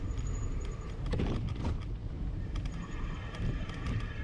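Bicycle rolling along an unsealed dirt path, the tyres crunching on grit and leaves and the bike rattling in many small clicks over a steady low wind rumble on the microphone.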